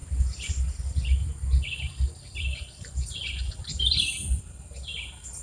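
Small birds chirping in short, repeated high calls, over an uneven low rumble.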